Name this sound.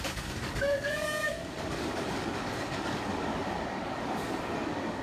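steam train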